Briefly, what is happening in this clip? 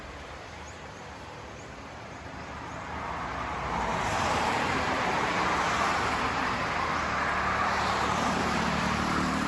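Road traffic.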